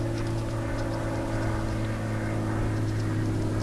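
Steady low mechanical hum, unchanging in pitch, with a few faint ticks over it.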